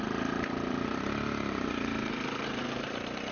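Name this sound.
motorcycle engine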